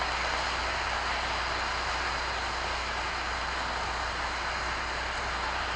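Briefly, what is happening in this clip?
Congregation applauding steadily.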